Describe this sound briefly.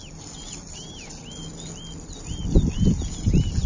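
Garden hose spray nozzle hissing steadily as it showers water onto moist potting soil in a plastic tray, with a bird repeating short chirping calls throughout.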